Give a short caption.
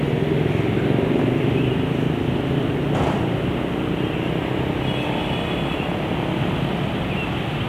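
Diesel locomotive engine running with a steady low rumble as it moves slowly away along station tracks.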